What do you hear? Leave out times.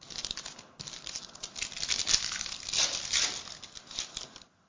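Foil trading-card pack being torn open and its wrapper crinkled.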